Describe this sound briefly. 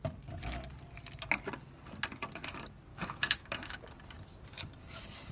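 Clicks and knocks of small hard objects handled on a wooden bench.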